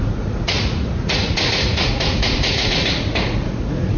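Chalk tapping and scratching on a chalkboard as a word is written: a quick run of about a dozen short, sharp clicks, crowded together in the middle and stopping about three-quarters of the way through.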